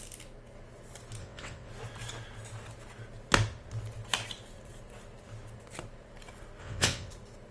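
A stack of trading cards being handled and flipped through, with a few sharp clicks. The two loudest come about three and six and a half seconds in.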